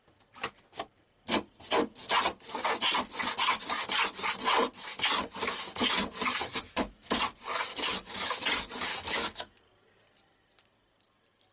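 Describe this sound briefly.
Wooden rebate plane cutting a groove along a pine strip: a fast run of planing strokes shaving the wood, a pause with a few small clicks.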